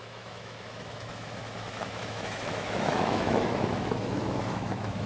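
Nissan SUV driving up and passing close by on a snow-covered track, its engine and tyres on the snow growing louder to a peak about halfway through, then easing as it pulls away.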